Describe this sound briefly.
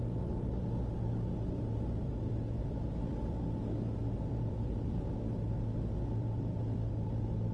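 Cessna 172's single piston engine and propeller droning steadily in the cockpit during the landing approach.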